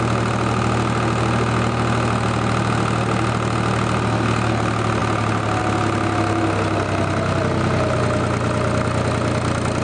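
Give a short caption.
IHC 383 tractor's three-cylinder diesel engine running steadily as the tractor drives along.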